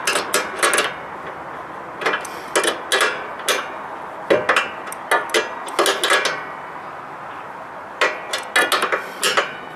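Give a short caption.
Adjustable wrench clicking and clinking on a steel nut and bolt as it is turned and repositioned, tightening down a truck back rack's mounting nut: sharp metal ticks in irregular bursts.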